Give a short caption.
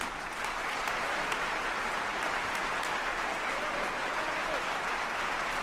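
Audience applauding in a concert hall.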